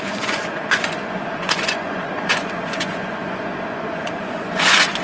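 Shopping bag and product packaging being rummaged through by hand: a few sharp clicks and crinkles spaced about a second apart, then a louder rustle near the end.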